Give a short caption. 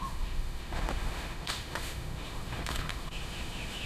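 Wild birds calling in woodland: several short, rapid trills and chirps over a steady low outdoor rumble, with a few sharp clicks.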